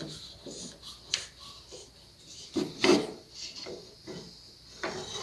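Plastic deadbolt drilling jig being handled and pulled off the edge of a wooden door: irregular scraping and knocking of plastic against wood, loudest about two and a half seconds in.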